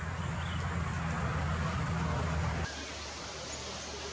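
Steady low rumble under a hiss of background noise, which cuts off abruptly about three seconds in; a quieter, even outdoor background follows.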